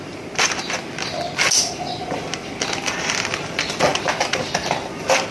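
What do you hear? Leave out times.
Metal serving tongs clicking and clinking against a serving tray and plate as food is picked up and served, in irregular scattered clinks.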